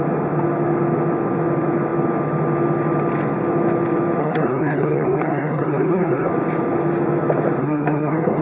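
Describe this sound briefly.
Airbus A320's engines idling, heard inside the passenger cabin: a steady hum with a few held tones.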